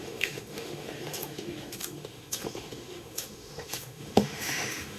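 Close-up chewing and mouth sounds of eating cheeseburgers and fries, with scattered small clicks and smacks and one sharper click about four and a half seconds in.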